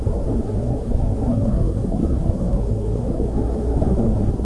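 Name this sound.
motorcycle engine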